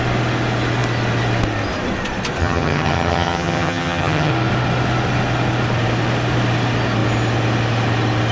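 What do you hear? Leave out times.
Crawler bulldozer's diesel engine running at steady high speed, with scattered clanks.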